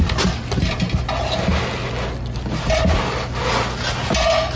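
Packing foam, plastic wrap and cardboard rustling and scraping as a steel pressure cooker is unpacked from its box, with a series of sharp knocks and clunks; the loudest come about three seconds in and near the end.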